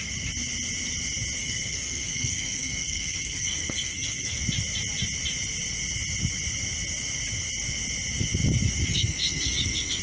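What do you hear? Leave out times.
Steady chirring of crickets, with short bursts of rapid chirping now and then. A few brief low noises stand out.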